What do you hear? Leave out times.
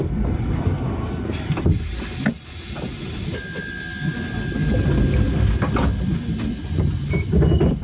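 Keifuku Randen tram standing at a station platform: a low steady rumble from the car's on-board equipment, with a few sharp clicks and knocks.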